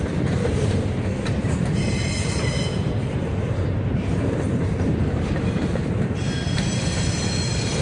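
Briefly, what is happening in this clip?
Double-stack intermodal train of loaded well cars rolling past.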